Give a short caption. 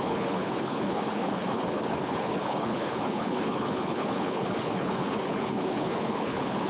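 Rice mill machinery running steadily: a loud, even din with a faint hum in it, unbroken throughout.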